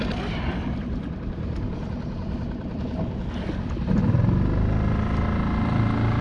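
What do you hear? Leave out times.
Small outboard motor of a one-person skiff, with wind and water noise.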